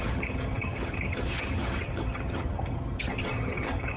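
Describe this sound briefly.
Close-miked chewing of a mouthful of lettuce and raw salmon: soft crisp crunches and mouth clicks at irregular intervals, with a few louder ones.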